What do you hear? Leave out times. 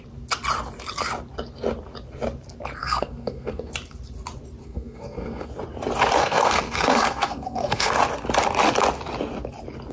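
Close-up crunching and chewing of powdery, slushy ice in a person's mouth: a steady run of small, soft crackles, with a louder, denser stretch of crunching late on.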